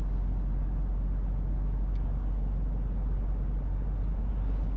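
Steady engine drone and road noise inside the cab of a Mercedes-Benz Actros L 1848 tractor, its 480 hp 12.8-litre straight-six diesel pulling evenly as cruise control takes the speed up toward 80 km/h.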